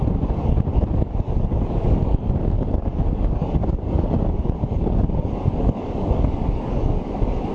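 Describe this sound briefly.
Steady, loud wind rushing over the microphone at the open window of a moving train, with the rumble of the train running beneath it.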